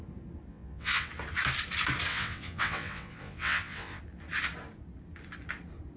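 A dog scratching and scrabbling at a laminate floor with its claws as it paws at a laser dot: a string of short, irregular scrapes about a second apart, starting about a second in.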